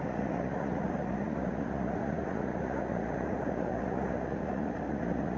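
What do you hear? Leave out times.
Steady low engine drone under a constant rumble of background noise, with no breaks or sudden sounds.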